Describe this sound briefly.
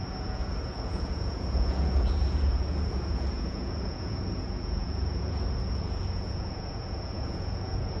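Crickets trilling in one steady, unbroken high-pitched tone over a low rumble of the hall.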